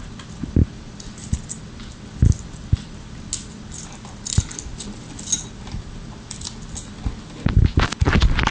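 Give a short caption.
Cockatiel eating from a ceramic bowl: irregular beak taps and knocks on the bowl, mixed with small crunching clicks.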